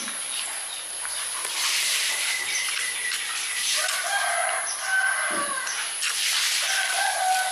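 A rooster crowing twice in the second half, each crow drawn out for about two seconds, over a steady faint high hiss.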